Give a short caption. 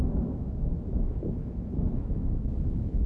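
Thunder.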